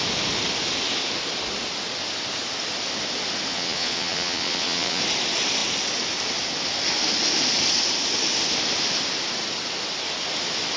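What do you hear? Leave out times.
Ocean surf breaking on a rocky shore and washing over boulders: a steady rushing hiss of foaming water that swells a little as waves surge in.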